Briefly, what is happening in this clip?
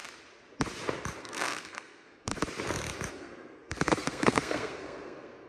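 Consumer (1.4G) aerial fireworks going off one after another: sharp launch and burst bangs, each clump trailing into crackling.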